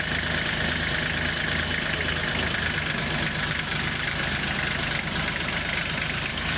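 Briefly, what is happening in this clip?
Kubota L3540 tractor's three-cylinder diesel engine running steadily at idle.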